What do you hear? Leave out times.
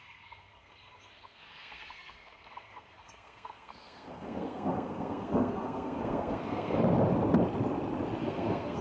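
Thunder rolling.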